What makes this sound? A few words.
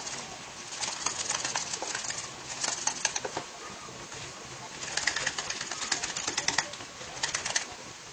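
whisk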